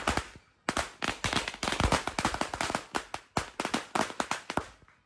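A Judas belt, a string of firecrackers, going off in a fast, uneven run of sharp cracks. It breaks off briefly about half a second in, then crackles on densely and thins out near the end.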